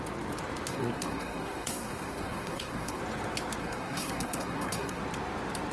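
Metal tongs clicking against the wire rack of a stove's fish-grill drawer as raw sanma are laid on it, a few sharp scattered clicks over a steady hiss.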